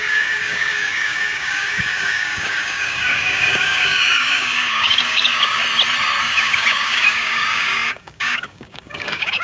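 12-volt Harbor Freight 2500 lb electric winch on a truck-mounted crane, running steadily as it hoists a log, then cutting off abruptly about eight seconds in.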